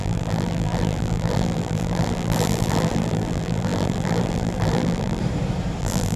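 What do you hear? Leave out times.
Heavy diesel engines running steadily at idle, from the container truck and the truck-mounted crane, with a few short hisses of air.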